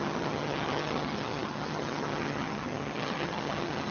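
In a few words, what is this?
ocean surf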